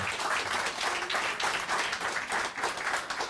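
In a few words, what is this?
applause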